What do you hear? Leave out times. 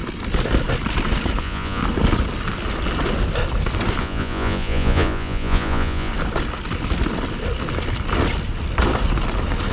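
Wind rushing over the microphone during a fast run down a trail, with irregular knocks and rattles from the ride.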